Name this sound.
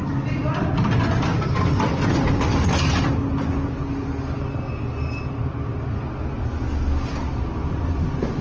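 elevator door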